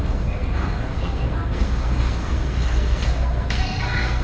Qingdao E. Rd., Taipei City - Protest
Walking through the site in protest, People and students occupied the Legislature
Binaural recordings